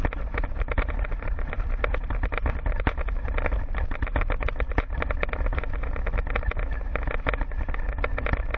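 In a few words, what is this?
RC car motor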